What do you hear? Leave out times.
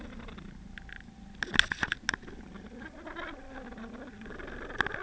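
Underwater sound picked up through a submerged camera's housing.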